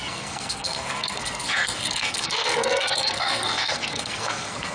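Maltese dog giving a run of short, high-pitched whining yips and squeals, its monkey-like "talking", from about one and a half seconds in to about four seconds in.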